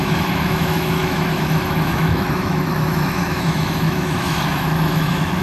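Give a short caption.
Claas Jaguar self-propelled forage harvester with an MCC Shredlage processor, its engine and chopping drum running steadily while harvesting standing maize, with a tractor pulling a silage trailer alongside.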